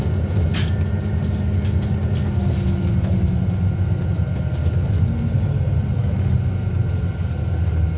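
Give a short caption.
Cabin sound of an ADL Enviro400MMC double-decker bus on the move.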